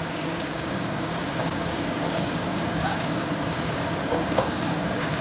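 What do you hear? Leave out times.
Chopped garlic, shallots and celery stalk sizzling in oil in a nonstick wok while being stirred with a silicone spatula, with a steady frying hiss and a few light taps.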